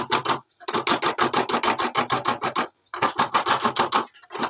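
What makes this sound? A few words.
coconut scraping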